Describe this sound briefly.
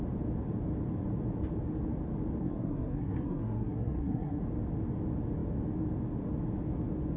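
Steady cabin noise inside a Boeing 777-200ER in flight: the rush of air along the fuselage and the hum of its Rolls-Royce Trent 892 engines.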